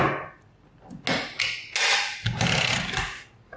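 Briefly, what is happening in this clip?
Small magnetic balls clicking and snapping together and rattling on a tabletop as hands join and press grids of balls into sheets. The clicks come in rapid clusters broken by short pauses.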